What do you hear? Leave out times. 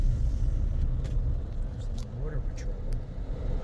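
Steady low rumble of a car's tyres and engine heard from inside the cabin while driving at highway speed.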